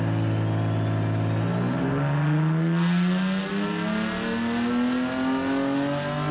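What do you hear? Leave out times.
Single-turbo stock-block VQ37HR V6 of an Infiniti G37 coupe making full-throttle pulls on a hub dyno.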